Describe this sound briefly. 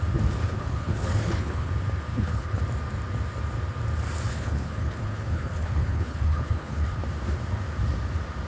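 Steady low rumble of a Metra Rock Island commuter train heard from inside the passenger coach, with a faint steady high tone and scattered sharp clicks from the track.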